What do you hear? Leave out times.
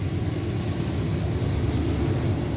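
Freight train passing.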